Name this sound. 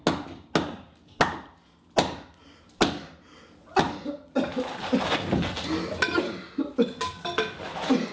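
wood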